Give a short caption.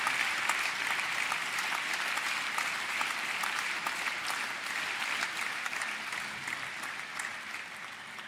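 Audience clapping.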